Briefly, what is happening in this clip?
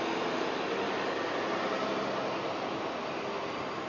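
KiHa 47 diesel railcar pulling away from the platform: its diesel engine runs.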